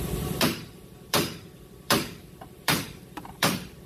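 Hand hammer striking the front steering knuckle of the car, working the lower control arm loose: five sharp metal-on-metal blows, evenly spaced about three-quarters of a second apart, each with a short ring.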